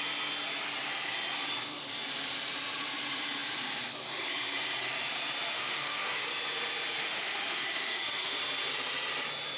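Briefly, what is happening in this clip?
Mini CNC router with a 500 W spindle running at high speed: a steady machine whine from the spindle and the stepper-driven axes.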